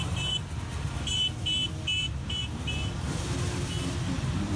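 A small electric vehicle horn tooting in short quick beeps, twice near the start and five more times from about one to two and a half seconds in, over the low steady rumble of many dirt-bike and quad-bike engines rolling slowly.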